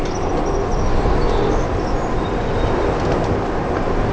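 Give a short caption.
Outdoor ambience: a steady, noisy rumble heavy in the bass.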